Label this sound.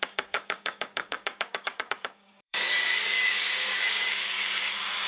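hammer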